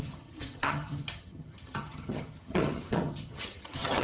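Hard plastic adjustable cupboard legs knocking and clicking as they are handled and set down on a kitchen base unit's board, about half a dozen sharp taps at irregular intervals.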